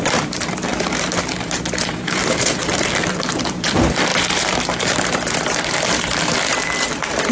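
Two crinkly potato chip bags being crumpled and tugged as they are pulled open by hand: a continuous crackling, with one sharper, louder crack about three and a half seconds in.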